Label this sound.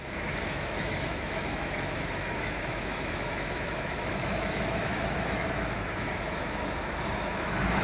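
traffic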